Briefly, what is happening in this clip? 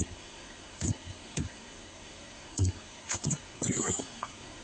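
Computer keyboard keys clicking: about fifteen sharp key presses in short irregular runs with pauses between.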